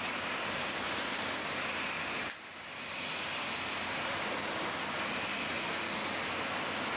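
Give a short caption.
Caterpillar 385C excavator running as it digs and loads a dump truck, against a steady wash of city traffic noise.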